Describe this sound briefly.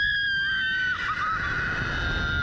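Two riders screaming on a Slingshot reverse-bungee ride as it flings them up: several long, high-pitched screams, over wind rushing across the onboard camera's microphone.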